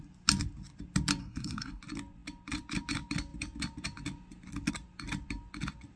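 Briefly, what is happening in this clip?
A metal pick scraping and picking rust and dirt out of the screw holes in the grinding burr of an Enterprise cast iron hand grinder. It makes rapid runs of short scratching strokes.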